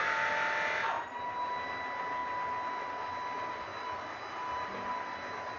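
Shark ICZ160UK cordless vacuum's motor just switched on, its whine climbing and settling about a second in to a steady high whine over a steady rush of air.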